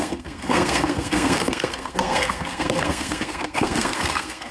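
Knife slitting the packing tape on a cardboard shipping box, then the cardboard flaps being pulled open: a run of crackles, scrapes and rustles.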